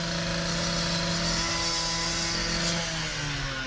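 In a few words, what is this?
engine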